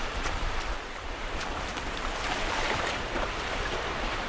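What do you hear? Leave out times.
Low surf breaking and washing over a flat sandy beach, a steady rushing noise, with wind rumbling on the microphone.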